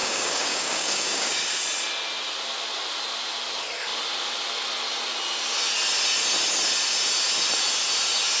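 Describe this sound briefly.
Table saw running, its spinning blade ripping through wooden boards.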